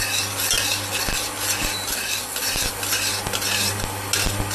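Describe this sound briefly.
A metal spoon stirring a thick cream sauce in a stainless steel saucepan, scraping and clicking irregularly against the pan's bottom and sides, over a steady low hum.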